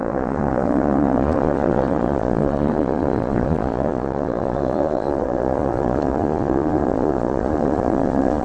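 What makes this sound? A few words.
jet fighter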